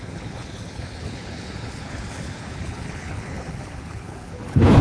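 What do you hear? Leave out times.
Heavy rain falling steadily, heard through an open car window.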